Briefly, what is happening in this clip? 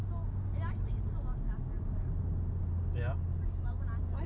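Steady low drone of a Honda Civic Type R's four-cylinder engine and tyres heard inside the cabin while the car slows on the road. Short bits of voice come over it now and then.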